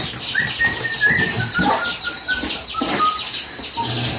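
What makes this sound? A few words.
cow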